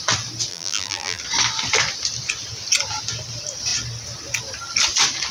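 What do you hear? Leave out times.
Wet mouth sounds of people eating by hand: irregular lip smacks and finger licking, over a faint low hum.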